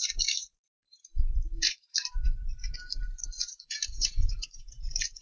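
Irregular clicks, taps and rustling from small items being handled as a replacement power-switch connector is fetched for fitting. A gap of about a second comes early, then the handling turns busier.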